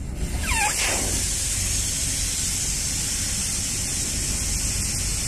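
Air hissing steadily out of an off-road tyre's valve as the tyre is aired down to a lower pressure for off-road driving. The hiss starts about half a second in, just after a brief falling squeak.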